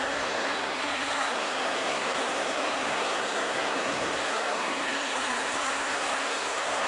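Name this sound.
passenger train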